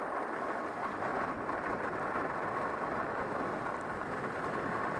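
Steady rushing noise of skiing downhill on freshly groomed corduroy snow: wind over a helmet-mounted camera together with skis running on the snow.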